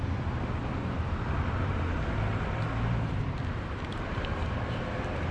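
Steady rumble of road traffic from the street outside, with a few faint light ticks.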